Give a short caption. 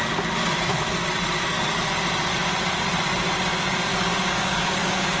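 Electric food processor chopping raw chicken with onion, bread and spices into a fine kofta mince. After a few small clicks as the lid and pusher are fitted.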